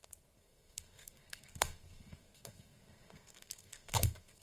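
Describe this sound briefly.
Plastic shrink-wrap being picked open and torn off a deck of cards: soft tearing and crinkling broken by a few sharp clicks and taps.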